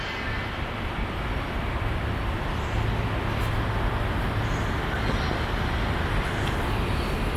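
Street traffic noise: a steady low rumble of passing vehicles that grows louder over the first couple of seconds, then holds steady.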